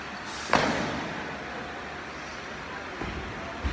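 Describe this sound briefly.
Loaded barbell with bumper plates dropped and set down on a gym floor: a series of heavy thuds.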